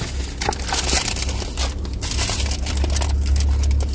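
Paper fast-food packaging (fries carton and wrapper paper) rustling and crinkling in irregular handling noises, over a steady low hum.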